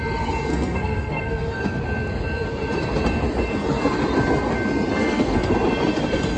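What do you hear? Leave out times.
Freight train of tank cars and boxcars rolling past at a grade crossing: a steady rumble and clatter of the wheels on the rails, with thin steady high-pitched tones above it.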